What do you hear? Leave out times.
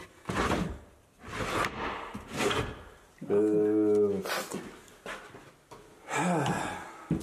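Knocks and thuds of footsteps on bare floors and of an old painted wooden drawer being tugged at by its pull.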